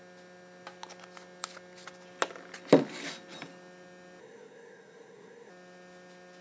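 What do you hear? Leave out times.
Steel frame of a Wilton C-clamp pressed against a spinning abrasive sanding drum, a loud steady grinding hiss that shifts in tone as the work is moved, grinding down and polishing the forging.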